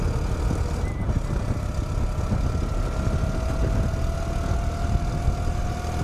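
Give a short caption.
A motor vehicle's engine running and slowly picking up speed, its pitch rising gradually over a heavy low rumble.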